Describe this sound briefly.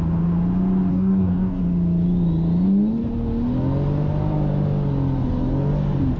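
Toyota JZX100 Mark II's straight-six engine heard from inside the cabin, revs rising and falling over and over as the car is drifted on a wet track.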